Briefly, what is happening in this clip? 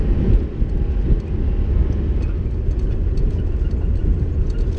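A vehicle driving over a rough dirt track: a steady low rumble of engine and tyres, with scattered small knocks and rattles.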